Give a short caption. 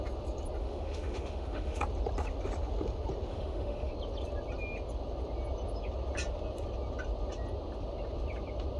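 Farmyard ambience: a steady low rumble with scattered short chirps and calls from birds.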